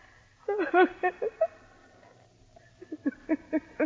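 A woman sobbing: a wavering, falling cry about a second in, then a run of short, catching sobs near the end, over a low steady hum.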